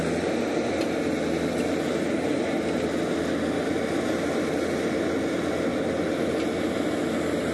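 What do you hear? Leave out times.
JCB 3DX Super backhoe loader's diesel engine running steadily while the backhoe arm works the soil. Its note strengthens and eases a few times as the hydraulics take load.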